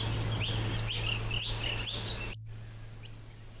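A bird calling outdoors: a run of about five short, high chirps, evenly spaced about half a second apart, that stops abruptly about two and a half seconds in, over a steady low hum.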